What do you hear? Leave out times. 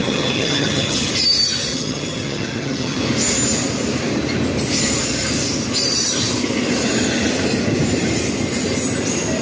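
Intermodal freight train of trailer-carrying flatcars rolling past close by: a steady rumble and clatter of wheels on the rails, with short high-pitched wheel squeals coming and going.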